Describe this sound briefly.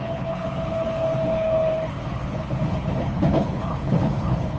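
Running sound inside a Keisei new AE series electric train car: a steady low rumble of the wheels on the track.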